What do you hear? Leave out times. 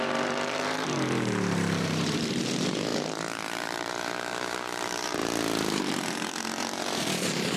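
Racing lawnmower engines running hard around a dirt oval.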